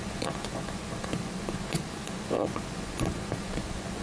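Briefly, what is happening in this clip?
Hobby-knife blade cutting and scraping into a wine cork.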